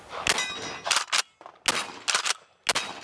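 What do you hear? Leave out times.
Kel-Tec KSG bullpup pump-action shotgun being fired repeatedly.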